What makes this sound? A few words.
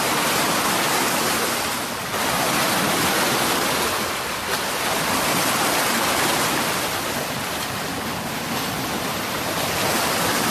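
waves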